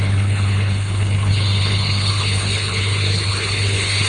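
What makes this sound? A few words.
electric motor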